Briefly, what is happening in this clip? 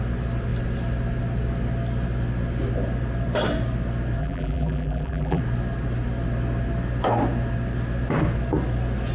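Chopsticks tapping and scraping against a nonstick frying pan as a block of instant noodles is loosened in water, with scattered sharp clicks.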